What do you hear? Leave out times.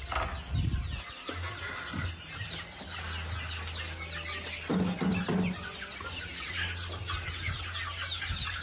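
A large flock of young chickens clucking continuously around a feeder.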